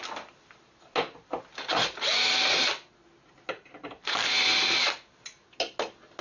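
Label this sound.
power screwdriver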